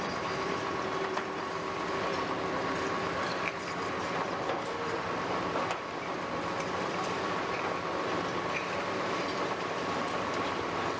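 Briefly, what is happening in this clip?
Caterpillar 320F crawler excavator driving on steel tracks, the track links clanking and squealing over its running diesel and hydraulics, with a steady high whine through much of it.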